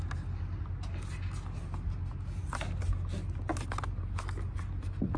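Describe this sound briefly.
A hard plastic waterproof phone case being snapped together and squeezed around its edges by hand, giving a handful of sharp plastic clicks and snaps at irregular moments, over a steady low rumble.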